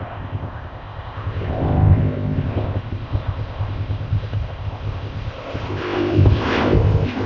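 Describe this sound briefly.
Lockheed P-3K2 Orion turboprop flying past low, its four Allison T56 engines and propellers humming with several steady tones. The sound grows louder as the aircraft approaches and comes overhead.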